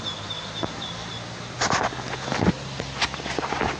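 Footsteps through grass and brush, heard as irregular knocks and rustles, most of them in the second half.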